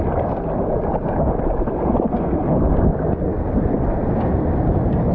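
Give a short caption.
Steady, muffled rush of water and wind on a GoPro camera as the surfer moves through the sea, with small splashes and knocks here and there.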